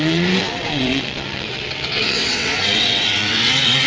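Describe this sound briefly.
Vintage motocross motorcycles racing past.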